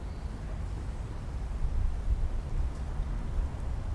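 Wind buffeting the camera's microphone outdoors: an irregular low rumble over a steady hiss.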